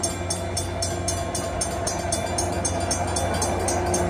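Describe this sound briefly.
Railroad crossing signal bell ringing in rapid, even strokes as the activated crossing signals run.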